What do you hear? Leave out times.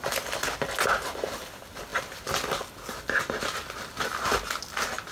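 Paper packaging being torn open and crumpled by hand.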